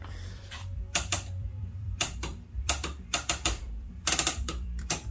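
A run of sharp, irregularly spaced mechanical clicks, some in quick pairs and triples, over a steady low hum.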